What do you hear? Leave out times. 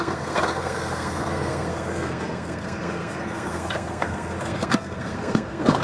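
John Deere 2038R compact tractor's three-cylinder diesel engine running under load as the backhoe digs out a rock.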